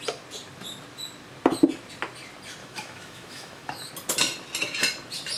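Handling sounds of cooking utensils: a spoon and spatula clinking and knocking against a wok and a spice jar. There are two sharp knocks about one and a half seconds in, then a quick run of bright clicks and scrapes near the end.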